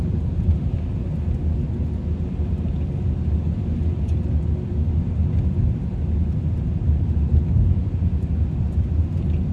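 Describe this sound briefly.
Steady low road and drive rumble of a moving car, heard from inside the cabin, with a faint steady hum above it and a couple of faint small clicks.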